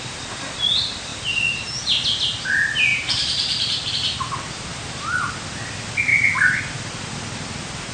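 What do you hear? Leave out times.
Birds calling.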